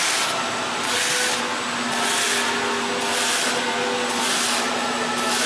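Twin servo cutting machine running, cutting printed film into sheets: a steady mechanical whine with a burst of hiss about once a second, in an even rhythm.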